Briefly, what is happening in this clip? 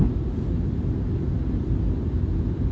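Inside the cabin of an Airbus A321neo on its descent: the steady low rumble of its Pratt & Whitney geared-turbofan engines and the airflow over the fuselage.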